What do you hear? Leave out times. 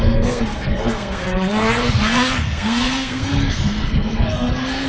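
Rally car engine revving hard through repeated gear changes.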